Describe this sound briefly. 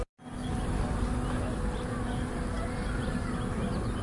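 Outdoor ambience: wind rumbling on the microphone under a steady faint hum, with scattered short, faint high chirps.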